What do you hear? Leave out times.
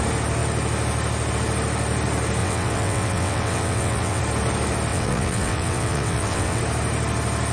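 Mobile car shell baler's hydraulic power unit running steadily as the press closes on a scrapped car body.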